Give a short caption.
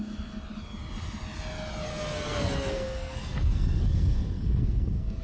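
Electric motor and propeller of an E-Flite 1.2 m P-47 Thunderbolt RC model flying on a 4S battery, whining through several low passes.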